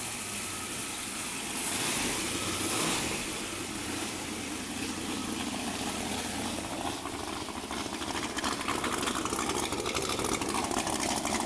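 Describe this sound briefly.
383 Chevrolet small-block V8 with a solid roller cam, running in a boat on its first startup.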